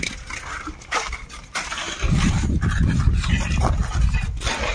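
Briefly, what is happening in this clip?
Sharp clinks of a mason's trowel against brick.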